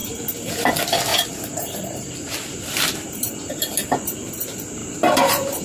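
Handfuls of fresh spinach leaves being pushed into a stainless steel mixer-grinder jar: leaves rustling, with a few clinks and knocks on the steel jar and bowl, the loudest about a second in and a short cluster near the end.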